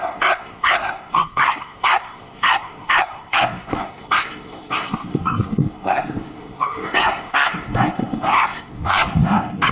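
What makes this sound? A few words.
dog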